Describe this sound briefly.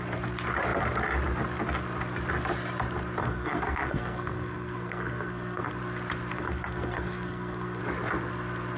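Plastic Mattel Dimorphodon toy figure being handled and posed by hand.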